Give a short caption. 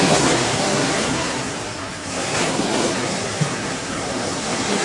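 Small waves breaking and washing up a sandy shore.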